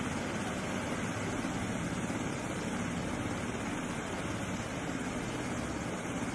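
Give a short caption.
Steady drone of military helicopter rotors and engines, an even rushing noise that holds at one level with no change.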